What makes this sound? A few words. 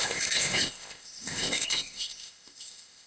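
leaf rustling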